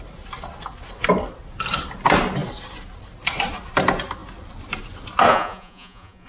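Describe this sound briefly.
Scraping, rubbing and sharp knocks as a homemade carbide cover is trimmed and fitted onto a snowmobile ski's runner.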